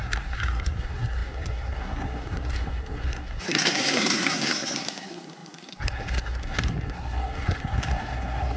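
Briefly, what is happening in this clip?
Electric motorcycle ridden slowly over a rough dirt and gravel trail: a heavy rumble of wind and bumps on the camera microphone, tyres crackling over loose stones, and a faint steady whine from the electric drive.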